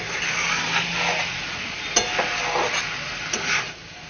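Metal spatula stirring chopped banana flower and potatoes in a wok, scraping along the pan with a few sharp clinks against the metal.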